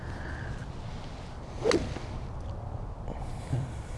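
A golf iron striking a ball on a full swing: a brief swish, then one sharp crack about two seconds in.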